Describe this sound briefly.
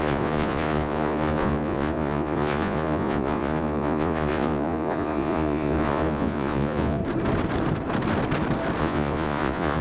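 Narrow-gauge Zillertal Railway train running along the line, heard from an open carriage window: steady wheel-on-rail running noise with wind buffeting the microphone.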